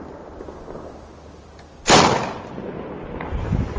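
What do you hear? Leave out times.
Close gunfire, likely from an M16-pattern rifle.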